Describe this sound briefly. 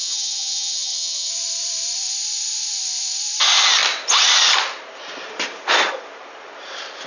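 Power drill running a very small bit into a headless tamper-proof screw on a GY6 scooter carburetor, drilling a pilot hole slowly.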